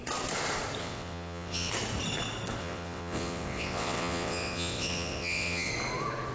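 Badminton rally: several sharp racket hits on the shuttlecock, the loudest about half a second and three and a half seconds in, echoing in a large hall. Short high squeaks of court shoes on the wooden floor come between the hits.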